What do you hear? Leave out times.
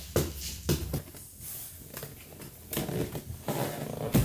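A cardboard toy box with a plastic window being handled and opened on a table: rustling and scraping of cardboard and plastic, with a few sharp knocks.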